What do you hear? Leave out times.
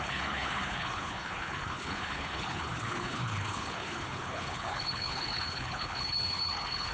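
City street traffic: a steady hum of cars.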